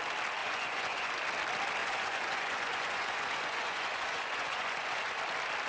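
A large crowd applauding steadily, with no break.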